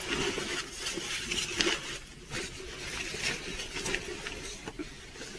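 Rustling and soft knocking of a quilted fabric duffle bag being handled and turned over, its straps and fabric rubbing in irregular short scrapes and taps.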